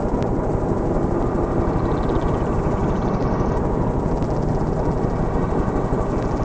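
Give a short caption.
Dense, steady rumbling noise drone of an experimental noise soundtrack.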